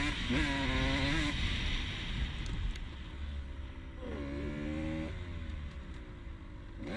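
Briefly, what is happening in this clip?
Dirt bike engines running and revving on a trail, their pitch rising and falling with the throttle.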